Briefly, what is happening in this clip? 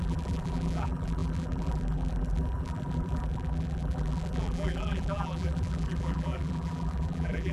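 Twin Volvo Penta D4 270 hp diesel engines on IPS drives running steadily at speed, heard from inside the boat's enclosed helm cabin as a loud, even drone with a thin steady whine over it.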